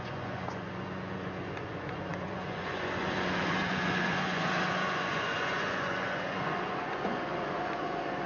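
2009 Sterling Bullet bucket truck's diesel engine idling steadily with the PTO engaged to drive the boom's hydraulic pump. The hum grows louder about three seconds in.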